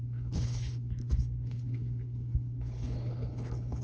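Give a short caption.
Handwriting on a sheet of paper: faint, short scratching strokes of a pencil tip, over a steady low hum.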